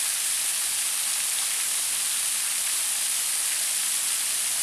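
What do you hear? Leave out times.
Small waterfall, thin streams of water falling off a rock ledge and splashing onto rocks below: a steady, even hiss of falling water.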